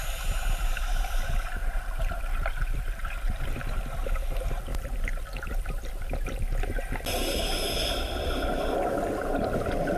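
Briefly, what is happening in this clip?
Scuba diver breathing through a regulator underwater.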